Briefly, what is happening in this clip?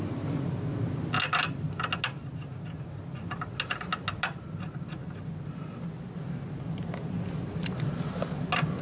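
Hand socket ratchet clicking as frame-brace bolts are run down snug before torquing.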